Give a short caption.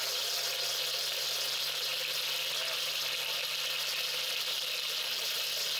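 Countertop blender switched on and running steadily, puréeing peeled tomatoes and garlic into sauce.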